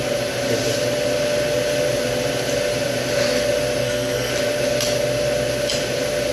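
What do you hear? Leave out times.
Steady machine hum holding one constant mid-pitched tone, with a few short faint clicks as a knife works meat off beef rib bones.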